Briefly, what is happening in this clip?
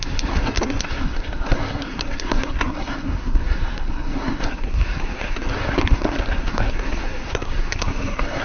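Mountain bike climbing over rough trail ground: tyres rolling and crunching.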